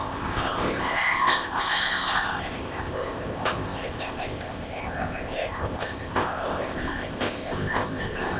In the alley inside the traditional market, vendors peddling, Binaural recordings, Sony PCM D100+ Soundman OKM II
Hsinchu County, Taiwan